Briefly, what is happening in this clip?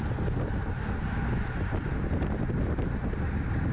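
Steady wind rushing over the microphone of a camera mounted on a racing bicycle at speed, with the bike's road noise underneath.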